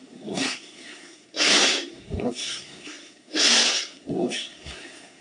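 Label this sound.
breathing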